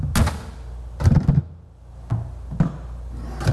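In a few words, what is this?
knocks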